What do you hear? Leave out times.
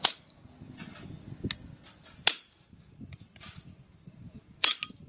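Hammer blows on a cold chisel held against the splined steel end of a Massey Ferguson tractor pinion shaft: about five sharp metallic strikes at uneven intervals.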